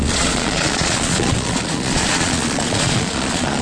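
Plastic bag rustling and a cardboard takeout box being handled, with a few light clicks and taps.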